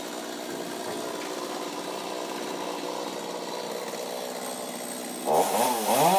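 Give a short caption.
Two-stroke chainsaw idling.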